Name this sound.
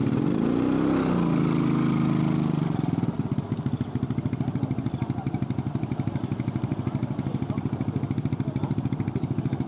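motorcycle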